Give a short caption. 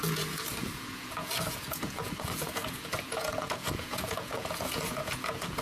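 Irregular plastic clicks, taps and knocks as the tester's circuit board and black plastic case halves are handled and pushed back together during reassembly.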